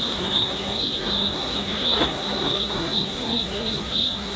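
Crickets chirping steadily: a high, pulsing trill of night insects.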